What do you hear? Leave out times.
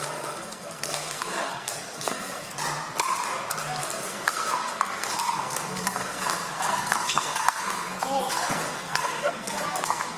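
Pickleball paddles hitting plastic balls: many sharp pops scattered throughout, from several courts at once, over a steady babble of crowd and player voices in a large hall.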